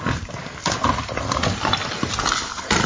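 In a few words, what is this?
footsteps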